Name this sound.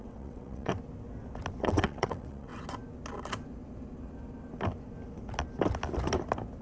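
metal clinking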